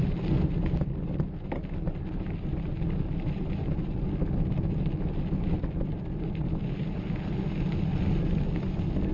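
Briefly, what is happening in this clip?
Mountain bike being ridden on a dirt trail: a steady rush of wind on the microphone over the low rumble of the tyres, with a few faint ticks.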